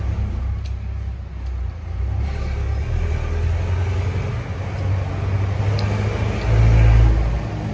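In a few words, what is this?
rumble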